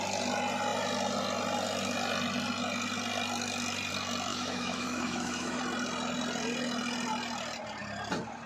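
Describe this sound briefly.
Farmtrac 45 Supermaxx tractor's diesel engine straining under load as it tries to climb out of a sandy trench towing a trolley.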